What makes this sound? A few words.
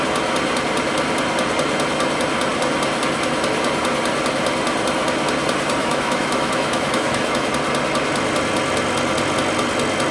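milling machine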